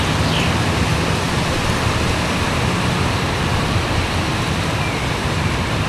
Crows and creaking trees during a windstorm while I napped, exhausted from a long bike ride, at a graveyard of a 14th century church.